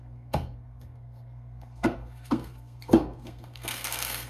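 A deck of tarot cards being handled and shuffled by hand: four sharp taps and clicks spread over the first three seconds, the loudest about three seconds in. Then a second of dense, rapid card rustling as the cards are shuffled near the end.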